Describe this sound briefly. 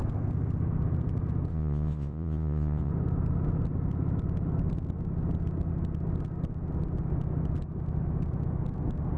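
Motorcycle engine running steadily under way, with wind and road noise, heard from the rider's seat.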